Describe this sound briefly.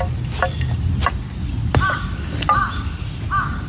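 Pieces of split firewood knocking and clacking against each other as they are handled and laid down in a pile.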